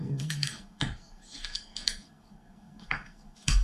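Small metal parts clicking and scraping in the hands as a small ball bearing is worked off a bearing puller tool. There are a few scattered clicks and a louder knock near the end.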